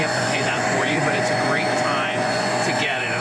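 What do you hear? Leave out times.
Hoover Spotless portable carpet spot cleaner running steadily, its motor giving an even whine while the hand tool is worked over carpet. Voices talk over it.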